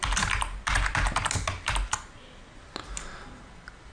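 Typing on a computer keyboard: about two seconds of rapid keystrokes as a project name is entered, then a lone click or two.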